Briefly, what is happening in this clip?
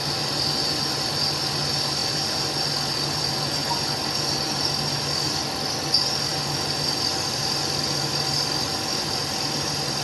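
Hardinge toolroom lathe running at high spindle speed while the turning tool takes a roughing pass along the outer diameter of the part.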